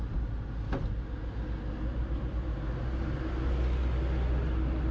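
Steady low rumble of motor-vehicle traffic and road noise, with a single sharp click about a second in; it gets a little louder from about three and a half seconds in.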